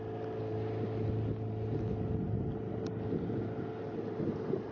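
A sailboat's engine running steadily under way, a constant low drone with water and wind noise.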